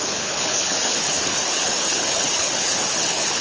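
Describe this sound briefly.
Fast mountain river rushing over boulders and gravel, a steady, loud wash of white water.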